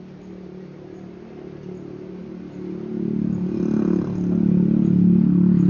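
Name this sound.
vehicle engine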